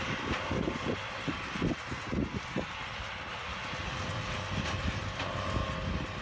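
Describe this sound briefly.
New Holland and Case IH tractors pulling big square balers, running at a distance with a steady drone.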